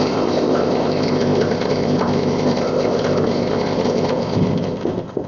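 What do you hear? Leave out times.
A few clicks and knocks as a stack of plywood discs is fitted into a drill press chuck.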